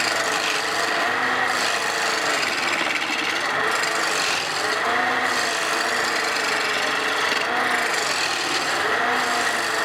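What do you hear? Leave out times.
Wood lathe spinning a long square wooden blank while a hand-held turning tool cuts into it: a continuous rasping scrape of wood over a motor hum that wavers in pitch. The blank is being roughed down from square to round.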